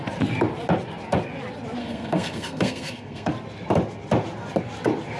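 Heavy knife chopping through fish into steaks on a wooden table: a string of sharp, irregular knocks, roughly two a second.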